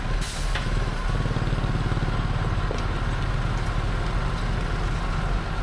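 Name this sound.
vehicle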